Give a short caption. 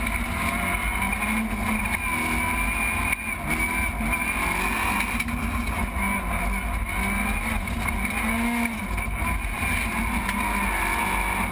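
Rally car engine running hard on a special stage, heard from inside the stripped, roll-caged cabin, its pitch rising and falling with the throttle and gear changes.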